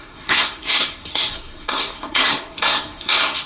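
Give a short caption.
Noodles being stirred in a pan.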